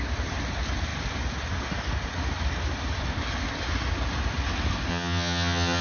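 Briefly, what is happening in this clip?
Diesel-electric locomotives of the 44 and GM classes pulling a grain train away from a stop, their engines running under power in a steady deep rumble as the consist passes.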